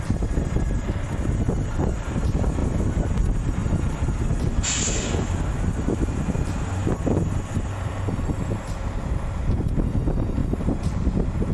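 Heavy rumble of a garbage truck's diesel engine running, mixed with wind buffeting the microphone. There is a short, sharp hiss of released air about five seconds in.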